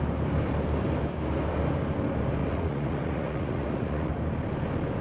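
Steady, really noisy drone of a car ferry's engines heard from the deck right above the engine room, mixed with the rush of the churning wake.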